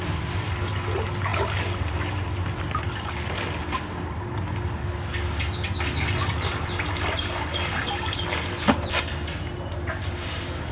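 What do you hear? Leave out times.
Water trickling and splashing, with a few louder splashy stretches and some clicks and knocks, as things are handled in water.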